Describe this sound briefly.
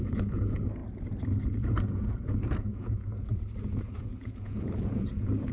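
Continuous low rumble and wind on the microphone from a moving ride, with steady humming bands and scattered sharp knocks and rattles throughout.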